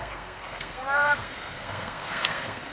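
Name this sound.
animal calls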